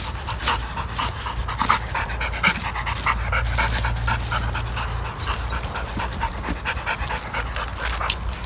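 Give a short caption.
Kangal dogs panting, with rapid rasping breaths and scattered short ticks and scuffs as they move about.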